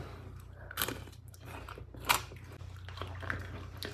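Crisp freeze-dried apricot slices being bitten and chewed: two sharp crunches a little over a second apart, then fainter chewing crunches.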